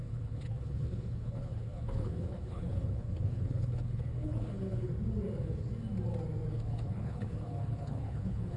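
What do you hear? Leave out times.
Citroën Traction Avant 15 Six's straight-six engine idling with a steady low hum, with people talking over it.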